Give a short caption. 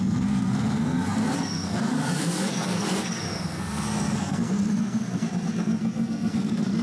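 Turbocharged Subaru EJ20 2.0-litre flat-four running steadily at low revs, with a thin high whine over the engine note.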